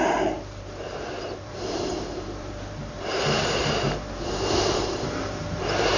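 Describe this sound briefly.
A man breathing heavily through his nose.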